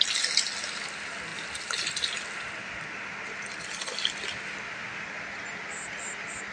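Waste cattle-feed grain poured from a bowl into a small pond, pattering faintly on the water surface in three short spells, then only a faint steady hiss.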